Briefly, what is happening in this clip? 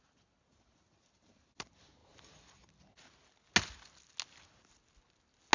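Hatchet chopping into a dead fallen log.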